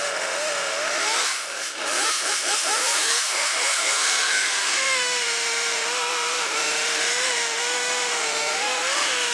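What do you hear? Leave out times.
Husqvarna T540 XP top-handle two-stroke chainsaw cutting into a maple trunk, its engine pitch swinging up and down under load.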